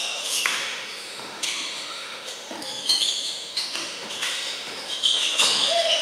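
A basketball game on a hardwood gym floor, heard faintly: the ball bouncing and sneakers squeaking in short high-pitched squeals as players run and cut.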